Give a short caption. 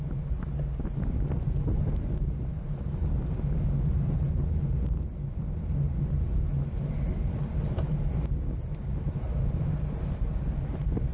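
Wind buffeting the microphone of a camera on a road bike riding in a racing pack: a loud, steady low rumble.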